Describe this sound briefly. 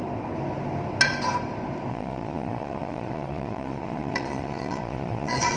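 Metal serving spoon clinking and scraping against a nonstick frying pan and a ceramic plate as pasta is spooned out, more than a dozen sharp clinks at irregular intervals. A steady background hum runs underneath.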